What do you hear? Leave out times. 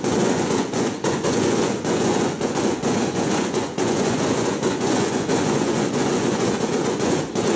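A long string of firecrackers going off in a loud, dense crackle, with a few brief gaps.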